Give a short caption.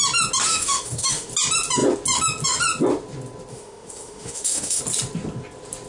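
A dog playing with a squeaky toy. Scuffling and clicks come first.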